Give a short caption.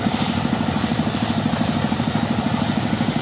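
An engine running steadily at idle with an even, rapid chugging beat.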